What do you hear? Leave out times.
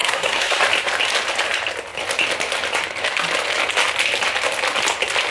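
Plastic shaker bottle shaken hard and fast, mixing drink powder into water.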